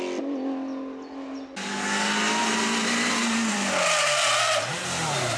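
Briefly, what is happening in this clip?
Racing car engines revving hard through the gears, their pitch climbing and dropping again and again, one car after another. The sound changes abruptly several times.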